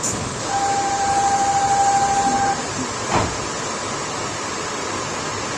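Running noise heard inside a New Shuttle 2000-series rubber-tyred people-mover car on the move, a steady even rush. About half a second in, a steady high tone sounds for about two seconds. A short knock follows shortly after it.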